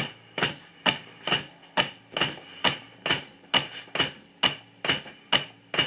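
Brunswick HLR (heart lung resuscitator), an oxygen-powered mechanical chest-compression 'thumper', cycling its plunger against a CPR manikin's chest: a steady, even clacking about twice a second. This fits the machine's rate of about 65 to 70 compressions a minute.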